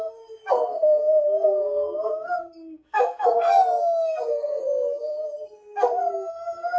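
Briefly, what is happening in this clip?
A brindle dog howling in about ten long howls, each starting high and sliding down in pitch, with short breaths between them. A man howls along with it.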